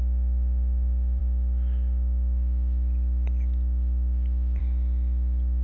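Steady electrical hum with a stack of overtones on the microphone, with a few faint clicks of a computer mouse about three and a half seconds in and near the end.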